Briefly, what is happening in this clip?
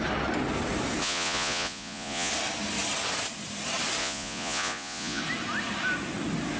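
CNC plasma cutter's torch arc cutting steel plate.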